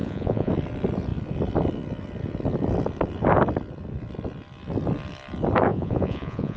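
Distant drone of a radio-controlled Piper Cub's 160-size twin-cylinder four-stroke nitro engine in flight, a faint steady tone. Heavy gusting wind buffets the microphone over it, with strong gusts about three and five and a half seconds in.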